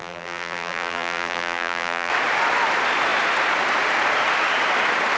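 Large crowd applauding, swelling over the first couple of seconds into a steady, sustained ovation.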